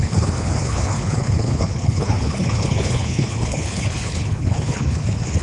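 Wind buffeting the microphone in a steady low rumble, with small waves washing onto a sandy shore.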